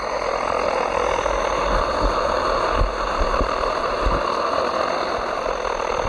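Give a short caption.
British Army No. 7 pressurised gasoline burner running at full flame under a pot of water, a steady roar as the water heats towards the boil, with a few brief low thumps.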